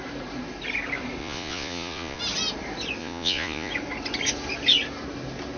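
Caged budgerigars and other small aviary birds chirping: scattered short chirps, with a quick run of chirps about two seconds in, over a faint steady low hum.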